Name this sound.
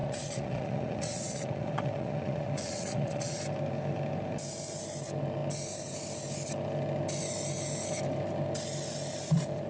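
spray paint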